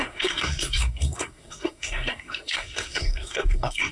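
A person chewing a mouthful of turkey meat close to the microphone: soft, irregular mouth clicks and smacks.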